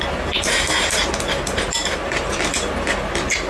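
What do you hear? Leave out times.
Wooden chopsticks clicking and scraping against a porcelain rice bowl as rice is shoveled from the bowl's rim into the mouth: a rapid, irregular run of small taps.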